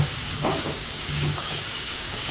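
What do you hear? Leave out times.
Chopped onions sizzling in hot oil in a pan.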